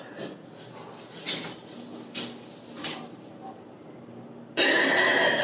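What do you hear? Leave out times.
A woman crying with emotion.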